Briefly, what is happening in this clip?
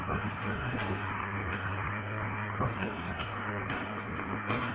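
Truck-mounted crane's diesel engine running steadily with a low hum, holding a test weight during a load test. A few short knocks.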